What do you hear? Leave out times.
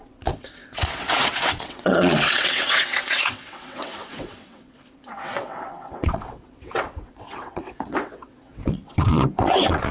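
Basketball trading cards and foil packs being handled: irregular rustling and crinkling of the packs and cards, with light thunks as things are set down and picked up from the box.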